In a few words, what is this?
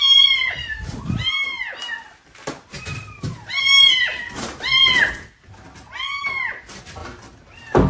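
kitten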